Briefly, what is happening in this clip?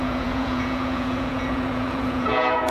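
Norfolk Southern diesel locomotive's air horn blowing two long chord blasts.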